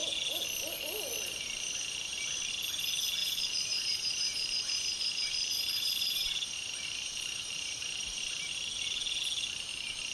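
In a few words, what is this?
owl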